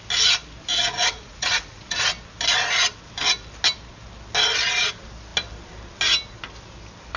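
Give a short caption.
Metal spatula scraping and pushing beaten egg across a hot stovetop griddle plate in a string of irregular strokes.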